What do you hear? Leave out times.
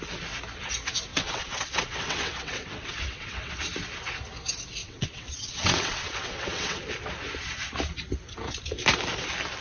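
Dyed gym chalk being crushed and crumbled: a steady run of small crackles and dry crunches, with a couple of sharper snaps.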